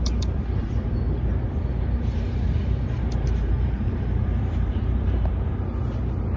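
Steady low outdoor background rumble, with a quick run of short high ticks right at the start and two more about three and a half seconds in.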